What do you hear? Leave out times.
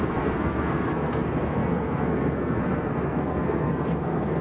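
Steady rumble of a jet airliner's cabin noise in flight, engines and airflow.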